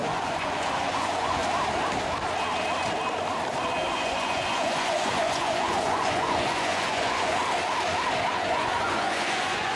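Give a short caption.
Siren of a security vehicle sounding a rapid warble.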